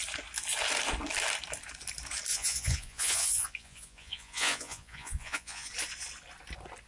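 Irregular rustling and scraping noises, the loudest a short scrape about three seconds in and another about a second later.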